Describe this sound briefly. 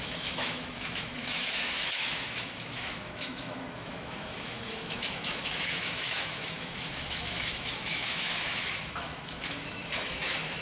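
Rustling and crinkling of plastic packaging in short, scattered bursts as a flexible water connection hose is handled and pulled out of its wrapper, over a steady background hiss.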